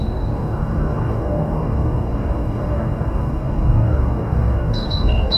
Berlin Bürknerstr., backyard window - Tuesday late afternoon, a bird
a solitude bird, sounds of nearby market, distant church bells, city sounds from afar.
(Sony PCM D50)